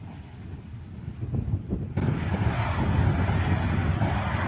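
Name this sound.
jet airliner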